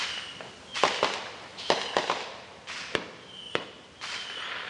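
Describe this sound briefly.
Fireworks going off.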